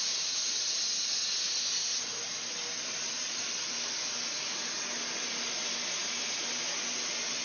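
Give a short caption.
KOMO CNC router cutting a curved edge in a wood board: a loud steady hissing noise of the spindle and cutter at work.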